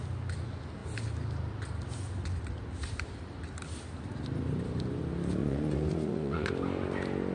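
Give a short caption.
Steady low hum of street traffic.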